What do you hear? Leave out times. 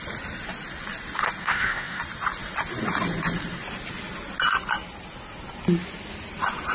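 A small metal spoon stirring and scraping chopped vegetables in a miniature aluminium pot over a tiny wood fire, with a steady hiss of cooking underneath. A few sharper clinks come from the spoon striking the pot.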